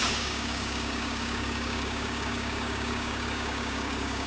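Dodge Ram 1500 V8 pickup engine just started, settling after a brief flare into a steady idle.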